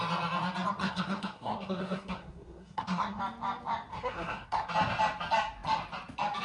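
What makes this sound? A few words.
goose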